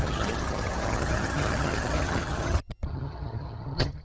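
Steady wind and vehicle noise of a motorcycle ride on a helmet camera. After a brief drop-out about three seconds in, road noise inside a car, with one sharp click near the end.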